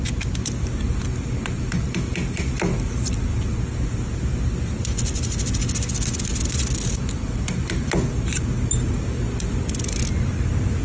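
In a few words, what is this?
metal parts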